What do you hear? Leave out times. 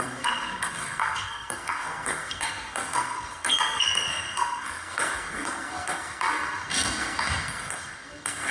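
Table tennis rallies: the ball clicks off the rackets and bounces on the table in a quick, uneven series of sharp pings and clacks.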